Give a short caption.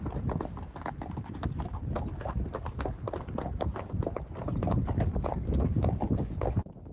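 Hooves of Friesian horses clip-clopping at a walk on a tarmac lane, several horses' steps overlapping, with wind rumbling on the microphone.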